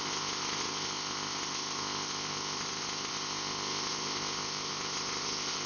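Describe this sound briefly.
Engine-driven water pump running steadily at a constant speed while it drains the water.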